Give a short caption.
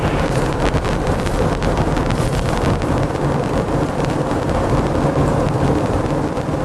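Car cabin noise while driving: a steady low rumble of engine and tyres on the road.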